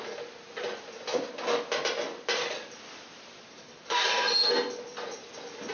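Clinking and rattling of a glass jar and a metal lantern being handled on a table: a run of knocks and clatters, then a louder metallic clatter with a brief ringing about four seconds in.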